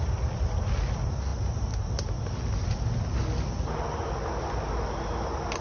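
Bivy tent fabric rustling and a few sharp clicks as the tent and its pole are raised and shaped, louder rustling from about halfway through, over a steady background of insects chirring.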